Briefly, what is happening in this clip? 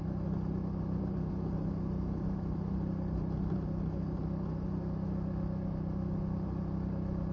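Yamaha Ténéré 700's 689 cc parallel-twin engine pulling the bike along at road speed on its stock exhaust.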